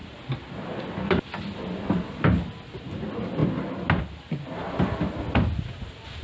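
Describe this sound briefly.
Plywood dresser drawers sliding out and back in on metal drawer slides, and a cabinet door swinging, with several sharp knocks as they shut.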